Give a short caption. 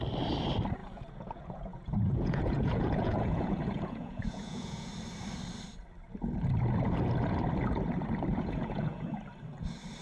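A scuba diver breathing through a regulator underwater: a short hissing inhale.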